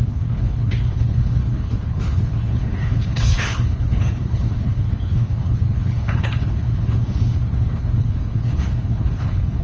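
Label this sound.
wax instrument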